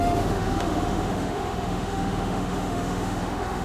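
Gas engine of a 2024 Kymron XH14 mini excavator running steadily under load, driving its Parker hydraulic pump as the bucket digs into dry ground, a little louder in the first second.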